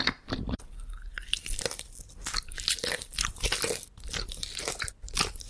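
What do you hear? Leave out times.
Close-miked eating: many sharp crunching bites and chewing on candy.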